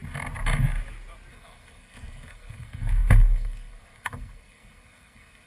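Wind buffeting the microphone in irregular low rumbling gusts, with a sharp click about three seconds in and a fainter one about a second later.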